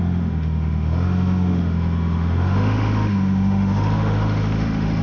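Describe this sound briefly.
LM Trac 385 tool carrier's engine running at a steady idle.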